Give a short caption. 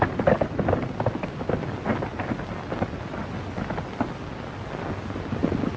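Horses galloping, a dense patter of hoofbeats.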